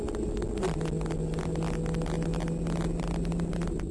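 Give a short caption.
Car engine heard from inside the cabin on track, its note climbing under acceleration and stepping down at gear changes and lifts several times, over steady road and wind noise.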